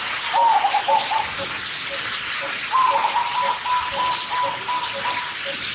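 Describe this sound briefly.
Animal calls.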